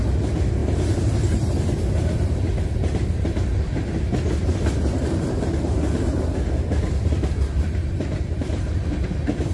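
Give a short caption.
Freight train cars rolling past, a loud, steady rumble of steel wheels on the rails that keeps up without a break.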